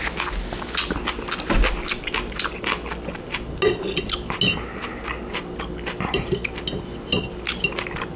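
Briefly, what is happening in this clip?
A person eating lollipop chicken with kimchi: biting, chewing and crunching, with scattered sharp clicks.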